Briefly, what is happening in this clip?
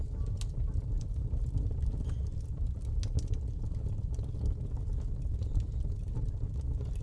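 Fire crackling: frequent small pops and snaps scattered over a steady low rumble.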